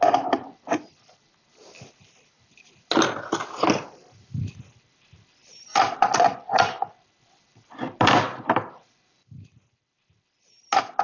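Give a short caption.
Hand tools clicking and knocking against metal compression fittings on a wooden mounting board while a fitting is tightened.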